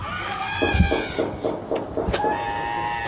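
High, drawn-out cries, the last held steady near the end, with a single thump about a second in.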